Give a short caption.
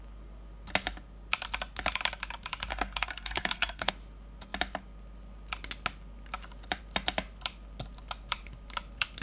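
Typing on a Keywalker IFD68 Pro 68-key mechanical keyboard fitted with Porcelain Blue switches.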